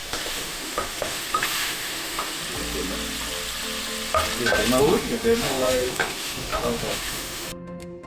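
Pork pieces sizzling as they are stir-fried in a stainless steel pan, with the spatula scraping and clattering against the pan as it stirs. The sizzling cuts off abruptly near the end.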